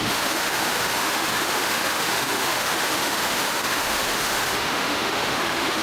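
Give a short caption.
River water rushing steadily, a continuous hiss of flowing water.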